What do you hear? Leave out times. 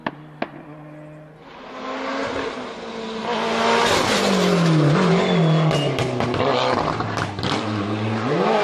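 Two hillclimb race cars accelerating hard uphill one after the other. Each engine's pitch climbs and drops back at quick upshifts before fading away.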